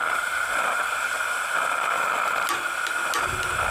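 Gas hissing steadily from a cartridge-fed portable grill burner, with three sharp clicks from a long stick lighter being fired at it, the last near the end.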